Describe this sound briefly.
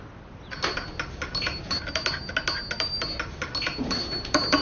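Glass clinking and chiming in quick clatters, mixed with rustling of brown paper.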